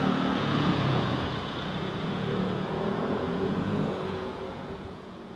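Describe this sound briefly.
A motor vehicle driving past.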